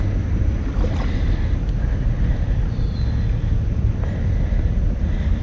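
Wind buffeting the microphone: a steady low rumble under a constant hiss.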